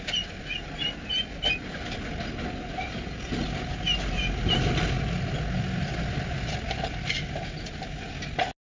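Steady low background rumble with a few short, high chirps in two small clusters; the sound cuts off abruptly near the end.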